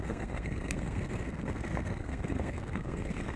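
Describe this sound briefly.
Motorcycle riding on a wet cobblestone road: steady engine and tyre rumble mixed with wind noise on the bike-mounted camera, with a thin steady high whine throughout.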